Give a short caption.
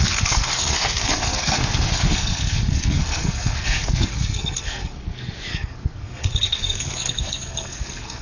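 Water splashing and sloshing as a dog wades and moves through shallow lake water, with many short irregular splashes over a constant low rumble.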